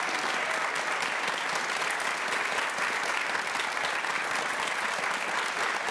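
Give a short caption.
Auditorium audience applauding steadily after a string orchestra piece, with a few cheers and whoops rising above the clapping now and then.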